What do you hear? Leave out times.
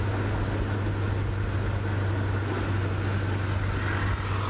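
2005 Cadillac CTS-V's LS6 V8 through a custom 3-inch exhaust (long-tube headers, X-pipe, SLP Loud Mouth II mufflers), heard from inside the cabin. It pulls through the gears.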